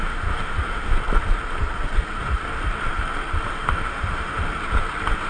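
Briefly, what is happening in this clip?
Mountain bike rolling along a sandy dirt track: tyre rumble and rattle with wind buffeting the camera's microphone, over a steady higher-pitched hum.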